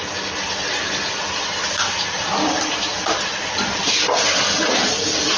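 Wooden spatula stirring chicken gizzards, liver and onions in an aluminium karahi over a faint steady frying sizzle: two sharp taps of the spatula on the pan about two and three seconds in, then scraping strokes through the mix near the end.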